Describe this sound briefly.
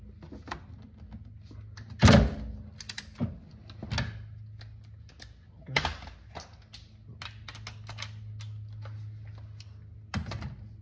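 Work on a car's driveshaft flange bolts: scattered metal knocks and clicks of tools.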